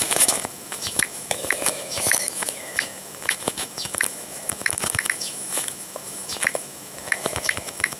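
Quick irregular taps and clicks of typing on a smartphone's on-screen keyboard, some in fast runs of two or three.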